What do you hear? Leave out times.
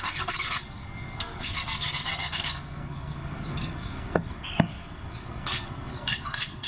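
Butcher's cleaver blade being sharpened with a hand-held metal sharpener.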